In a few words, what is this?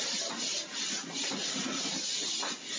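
whiteboard eraser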